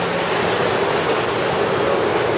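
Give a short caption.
Ocean surf breaking on the shore.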